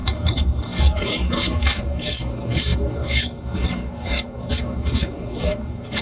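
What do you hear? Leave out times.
Cat claws raking a corrugated cardboard scratcher.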